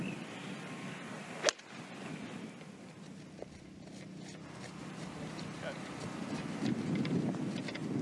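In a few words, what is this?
golf shot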